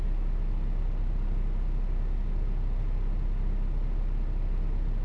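Steady low engine rumble of an idling vehicle, heard from inside the cab, with no change in pitch or level.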